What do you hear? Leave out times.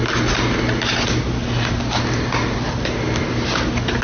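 Tarot cards being handled at a table.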